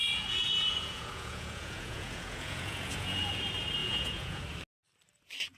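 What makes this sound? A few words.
vehicle horn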